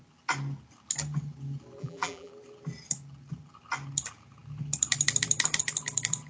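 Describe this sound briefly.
Bursts of rapid clicking and tapping on a computer keyboard, with scattered single clicks between them.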